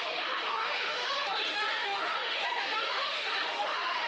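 A crowd of teenage voices, many talking and calling out at once, loud and overlapping.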